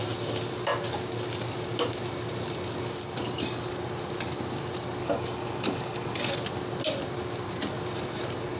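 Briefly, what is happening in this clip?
Buttered ciabatta rolls sizzling softly on a hot charcoal grill's cast iron grate.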